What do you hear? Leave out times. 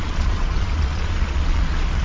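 Motorboat running steadily on the river, a low engine drone under the rush of water and wind.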